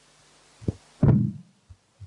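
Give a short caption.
Muffled thumps and knocks from a handheld microphone being bumped and handled as performers go down onto a carpeted floor.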